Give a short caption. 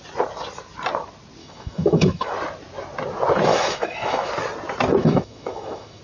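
Knocks, clicks and rustling as trekking poles and a backpack are stowed in a car's open boot.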